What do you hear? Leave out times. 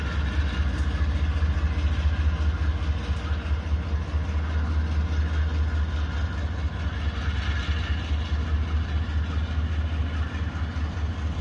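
Diesel-electric locomotive engines running with a deep, steady rumble as a consist of GE AC44i locomotives on test runs approaches along the yard track.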